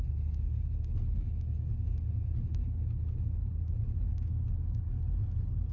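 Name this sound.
car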